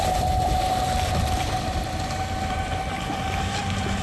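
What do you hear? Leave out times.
Pro Boat Sonic Wake RC boat's brushless electric motor whining at speed as the boat circles on the water. The pitch rises and dips a little with the throttle, and a few sharp clicks come through.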